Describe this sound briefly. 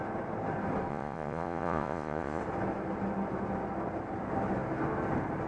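Steady engine and road noise heard inside the cab of a truck cruising at highway speed, with a few light clicks or rattles scattered through it.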